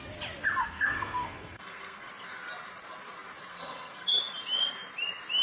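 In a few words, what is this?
birds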